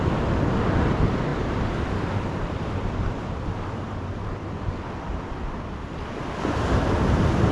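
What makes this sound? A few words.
ocean waves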